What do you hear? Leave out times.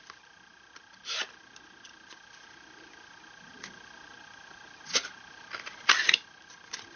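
Playing cards handled in the hands.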